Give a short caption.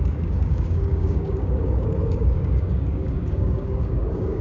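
Steady low rumble of background noise.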